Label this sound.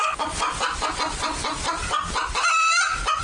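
chicken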